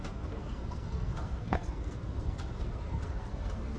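A carriage horse's shod hooves clopping on stone paving in a few irregular steps, the sharpest about one and a half seconds in, over a steady low rumble of outdoor background noise.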